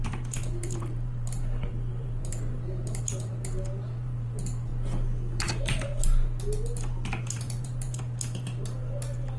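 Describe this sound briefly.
Computer keyboard and mouse clicking in irregular, scattered taps.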